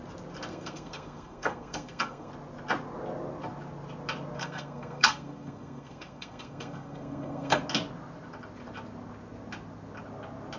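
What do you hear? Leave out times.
Scattered light metallic clicks and taps of hand tools and a mounting bolt being worked at a motorcycle's gas tank.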